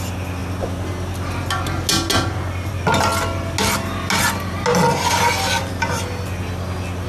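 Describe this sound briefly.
Metal ladle scraping and clanking against an aluminium cooking pot while scooping out thick chicken masala, in two runs of quick ringing knocks, over a steady low hum.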